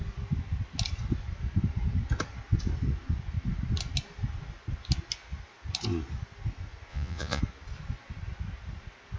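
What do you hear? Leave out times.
Scattered sharp clicks of a computer keyboard and mouse, about a dozen, several coming in quick pairs, over a low irregular rumble.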